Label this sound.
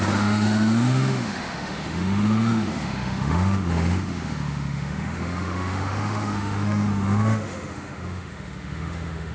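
car engine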